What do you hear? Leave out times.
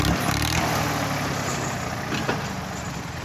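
Swaraj 744 XT tractor's diesel engine labouring as it pulls a trolley loaded with soil, its speed rising and falling several times.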